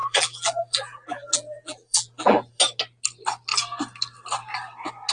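A person eating: chewing and lip-smacking, with many sharp, irregular mouth clicks.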